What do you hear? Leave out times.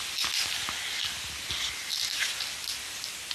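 A toddler chewing a crunchy snack.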